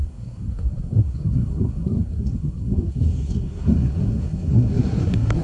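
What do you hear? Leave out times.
Wind buffeting the microphone in a steady, uneven low rumble, with scattered small clicks and muffled voices.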